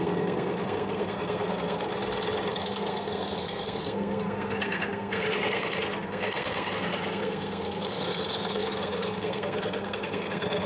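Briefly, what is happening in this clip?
Wood lathe spinning a plum-wood bowl blank while a hand-held turning tool cuts it: a hiss of wood being shaved over the motor's steady hum.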